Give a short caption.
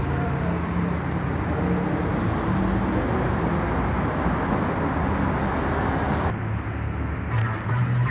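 Mercedes-Benz B200 Turbo's turbocharged four-cylinder engine idling steadily, heard against urban background noise with faint voices.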